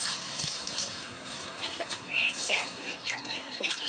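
Dry grass and dead leaves rustling and crackling as hands scrabble through them on the ground, a steady scratchy rustle with scattered small crackles and a few short faint high sounds.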